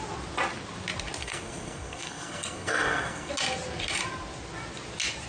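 Scattered light clicks and taps of an opened plastic multimeter case and its test probes being handled, with a short rustle about three seconds in.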